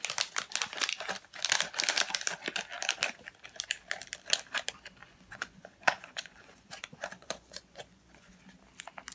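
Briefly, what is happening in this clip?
Plastic sample collection bag crinkling and rustling in the hands as it is folded, sealed and packed into its return box.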